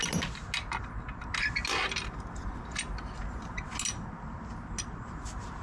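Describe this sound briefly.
Metal hand tools and small metal parts clinking and clattering as they are handled, in irregular light clicks and knocks.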